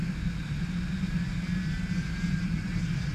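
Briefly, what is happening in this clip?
A steady motor hum, low and even, with a faint high whine above it.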